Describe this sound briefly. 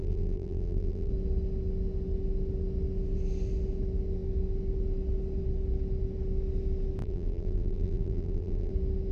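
Steady cabin hum inside a Bombardier CRJ-700 parked at the gate: a low rumble under a constant high-pitched tone.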